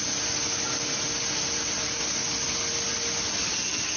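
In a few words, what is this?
shredder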